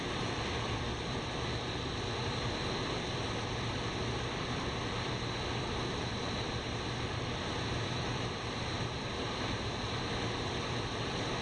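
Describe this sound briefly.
Fried-snack extrusion line of twin-screw food extruders running: a loud, steady mechanical drone with a low hum and a thin steady high tone, unchanging throughout.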